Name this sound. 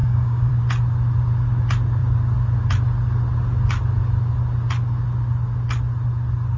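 wall clock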